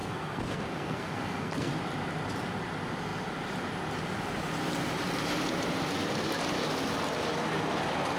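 Road-vehicle noise on a city street, a steady hum that swells louder about halfway through as a vehicle nears, with a single sharp click about two seconds in.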